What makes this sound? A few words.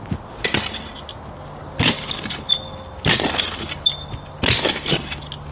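tool on stone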